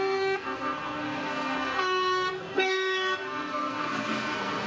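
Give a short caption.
Truck horns sounding from passing trucks.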